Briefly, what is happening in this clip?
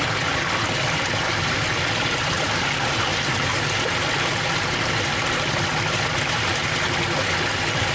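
Pond waterfall running steadily, its water splashing down beneath a dome of ice.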